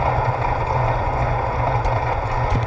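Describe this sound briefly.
Steady rumble of wind and road vibration picked up through a handlebar-mounted GoPro Hero 4 as a bicycle rides along a concrete path, with small clicks and rattles scattered throughout.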